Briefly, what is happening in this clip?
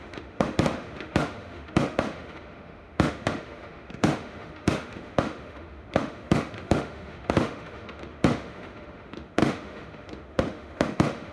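Fireworks display going off: a sudden start.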